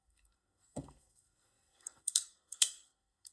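Winter Blade Co Severn folding knife handled at close range: a soft thump about a second in, then a few sharp clicks as its back lock and blade are worked.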